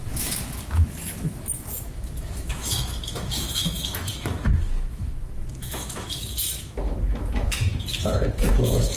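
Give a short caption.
Scattered clicks, knocks and rustling picked up by the room microphones, with muffled talk underneath.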